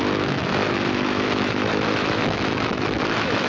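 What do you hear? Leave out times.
Engines of rally vehicles running, their pitch drifting up and down, under a steady hiss of heavy rain.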